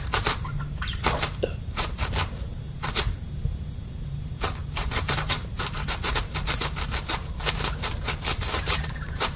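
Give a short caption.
Plastic 7x7 Rubik's cube being turned quickly by hand during a solve: irregular runs of sharp clicking and clacking as the layers snap round, with short pauses between runs.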